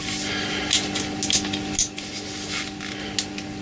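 A few light clicks and taps as an old metal-bodied electric drill is handled and turned over in the hands, the sharpest about two seconds in, over a faint steady hum.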